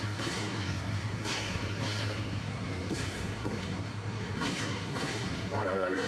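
Upaban Express passenger coaches rolling past along the platform: a steady low rumble with irregular clacks of the wheels over rail joints. A short pitched horn-like toot sounds near the end.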